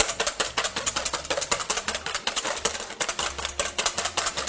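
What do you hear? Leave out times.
Eggs being beaten with a fork in a stainless steel bowl.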